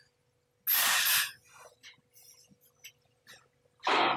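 A man's sharp breath sounds, close to the microphone: a quick double sniff about a second in and a shorter breath near the end.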